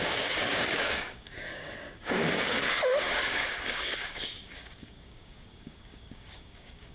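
A person blowing their nose into a tissue, two long blows. The second is louder, with a brief squeaky honk in the middle. The nose is congested from a head cold.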